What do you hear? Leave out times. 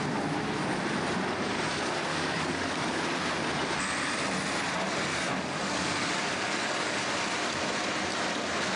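Diesel wheel loader running hard as it works demolition rubble, a dense steady engine noise with a high whine that rises and falls.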